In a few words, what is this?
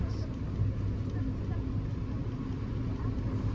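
car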